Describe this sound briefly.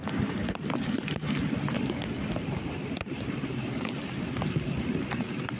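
Wind buffeting and rain striking the microphone of a camera moving along a wet road, with many small crackling clicks over a steady low rumble.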